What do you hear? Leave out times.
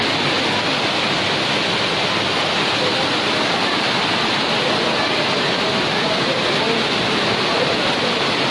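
Steady rush of heavy rain and rainwater runoff pouring in torrents down a paved stairway and rocky slope.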